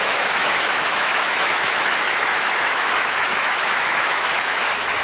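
Large live theatre audience applauding steadily, greeting a performer's entrance onto the stage.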